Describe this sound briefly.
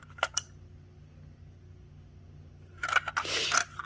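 Handling noise from a plastic HO-scale model locomotive being turned over in the hand.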